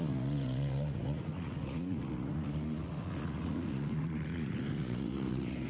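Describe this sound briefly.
Four-stroke motocross bikes revving hard. The engine pitch climbs and drops again and again as the riders accelerate, shift and back off.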